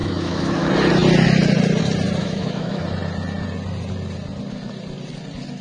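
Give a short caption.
A motor vehicle passing along the road.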